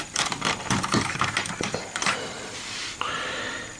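Hard plastic clicks and clacks of the snap-in gates on a Hexbug Nano V2 Cyclone toy track being handled and shut. The clicks come in quick irregular succession for about two seconds, then give way to a faint rustle.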